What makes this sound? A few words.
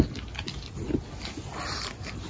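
dog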